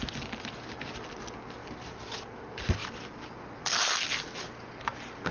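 Trading-card packs and foil wrappers being handled on a tabletop: light rustling and small clicks with a soft knock, then about four seconds in a brief loud crinkle of a foil card-pack wrapper.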